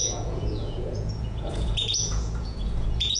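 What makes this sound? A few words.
finch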